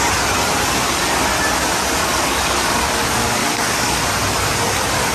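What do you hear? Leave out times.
Steady rush of water streaming over an indoor surf simulator, a continuous even noise with no breaks.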